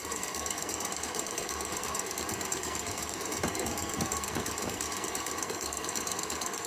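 Stand mixer with a wire whisk whipping egg whites in a stainless steel bowl, its motor running with a steady fast whirr and the whisk rattling around the bowl. It breaks off for an instant just after the start and stops near the end.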